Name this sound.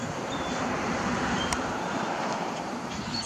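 bird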